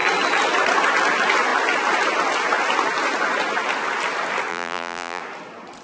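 Large audience applauding steadily, then dying away over the last second or so.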